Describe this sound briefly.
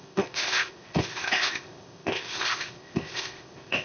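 A wooden rolling pin rolling out pie crust dough on a sheet of paper: the paper crinkles and rustles, with scattered light knocks and clicks.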